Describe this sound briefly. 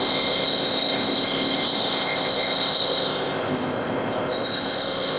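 LNER Azuma train running past along the platform, with a steady rumble and a thin high whine.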